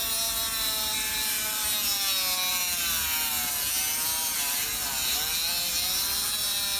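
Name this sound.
rotary tool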